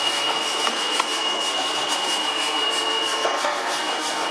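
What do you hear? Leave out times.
Forge-shop machinery running: a steady high-pitched whine, typical of a medium-frequency induction heater heating steel bar ends, over a loud dense hiss.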